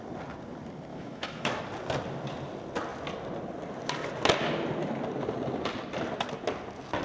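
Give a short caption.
Skateboard wheels rolling on pavement, broken by many sharp clacks and knocks of tail pops, board impacts and landings.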